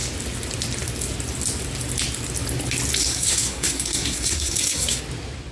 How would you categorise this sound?
Sound effects > Natural elements and explosions